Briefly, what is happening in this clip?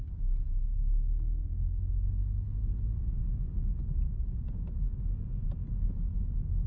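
A car being driven, with a steady low engine and road rumble.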